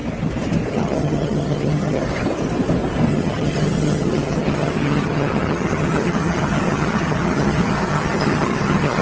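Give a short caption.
An engine running steadily, with a continuous low hum.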